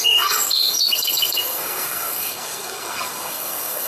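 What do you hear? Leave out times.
Two swelling rushes of noise like surf.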